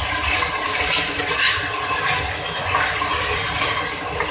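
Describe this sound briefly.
Mutton pieces and sliced onions sizzling in hot oil in a pressure cooker.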